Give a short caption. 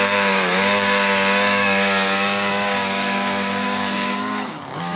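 String trimmer running at high speed, its pitch dipping and recovering several times as the throttle is eased off and opened again.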